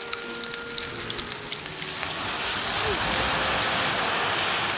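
Thick pork belly sizzling and spitting in a frying pan over a campfire, a steady hiss with fine crackles. The sizzle grows louder about two seconds in.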